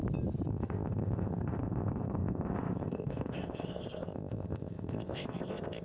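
Wind rumbling steadily on the microphone, with background voices and a few light clinks of a metal spoon against a pot.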